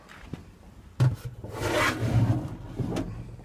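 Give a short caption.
Sheet-metal storage drawer in the base of a Viadrus Hercules DUO boiler being pulled open by hand: a knock.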